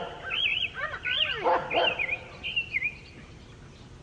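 Dogs barking and yipping, a quick string of high barks that dies away about three seconds in.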